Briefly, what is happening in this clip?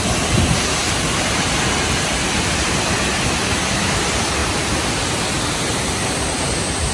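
Dambri Falls, a tall waterfall, pouring into its rocky plunge pool: a loud, steady rush of falling water with no rise or fall.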